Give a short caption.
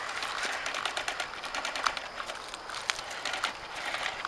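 Toy RC backhoe driving over dirt: a fast, irregular clicking rattle from its small electric drive motor, plastic gears and wheels.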